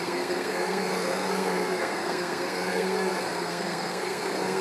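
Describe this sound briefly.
Panasonic MC-E47 upright vacuum cleaner's 700 W motor running steadily as it is pushed back and forth over a rug, its tone wavering slightly with the strokes; the machine has been freshly serviced with a new brushroll.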